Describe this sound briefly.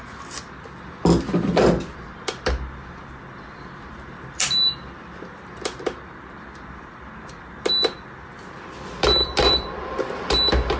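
An induction cooktop's touch buttons beeping.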